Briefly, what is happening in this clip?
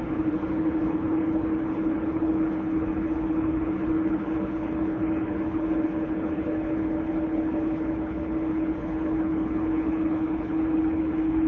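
Boeing 787-9 jet engines running at idle as the airliner taxis: a steady hum with one constant, unchanging tone.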